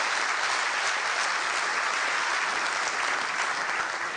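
Audience applauding, steady, beginning to fade near the end.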